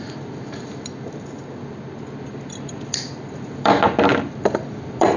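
Scissors snipping nylon fishing line: a cluster of sharp clicks about four seconds in and one more near the end, after a few quiet seconds.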